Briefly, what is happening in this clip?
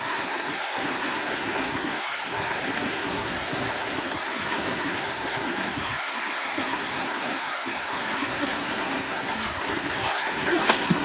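Shallow stream running over rocks, a steady rush of water.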